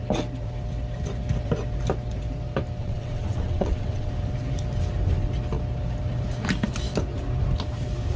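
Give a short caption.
Scattered sharp clicks and knocks of a knife and tools working at a cutting board, over a steady low machine hum.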